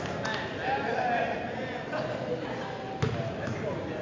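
Background voices in a gymnasium, with a basketball thumping on the hardwood court a few times; the sharpest thump comes a little past three seconds in.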